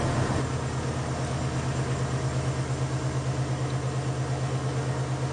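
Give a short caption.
Diesel-electric locomotives running close by, led by a GE ES43BBI, with a steady low engine hum.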